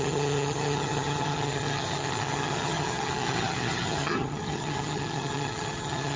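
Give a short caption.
Mac car crusher's engine-driven hydraulic power unit running steadily as the crushing lid is worked, a hum with a whining overtone.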